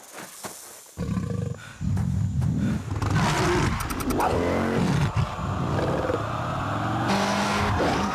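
Motorcycle engine revving, its pitch sweeping up and down. It comes in loud about half a second in.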